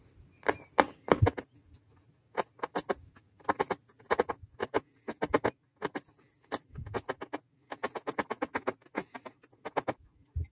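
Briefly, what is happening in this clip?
A felting needle stabbing repeatedly through wool roving and fabric into a foam pad.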